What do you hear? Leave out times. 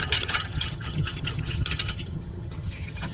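A hand ratchet clicking on a socket as it turns off the control arm's 17 mm nuts.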